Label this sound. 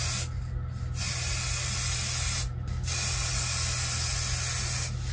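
spray can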